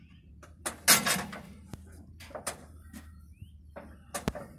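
Scattered clunks and clicks from the controls of a 1926 Rumely M 20-35 tractor being worked by hand. The loudest clunk comes about a second in, and a sharp click comes near the end.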